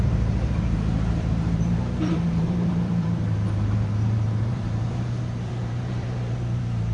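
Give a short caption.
Diesel engine of heavy earthmoving machinery running under load, its engine note stepping up and down in speed several times as the machine works.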